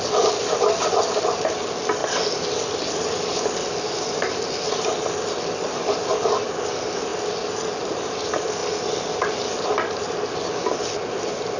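A wooden spatula stirs and scrapes thick fried onion-masala against the metal base of a pressure cooker over a steady sizzle, with a few sharp clicks of the spatula on the pot. The masala is well fried and beginning to stick to the bottom of the pan.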